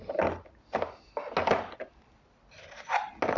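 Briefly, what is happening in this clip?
Irregular knocks and clatter of metal tools and parts being picked up and set down on a wooden workbench, about eight sharp knocks with short pauses between them.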